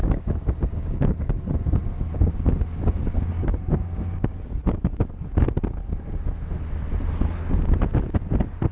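Wind buffeting a helmet-mounted microphone on a moving motorcycle, in dense irregular gusts, over the steady low drone of the touring motorcycle's engine and tyres at road speed.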